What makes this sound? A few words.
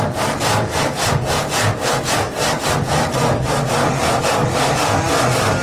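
hand saw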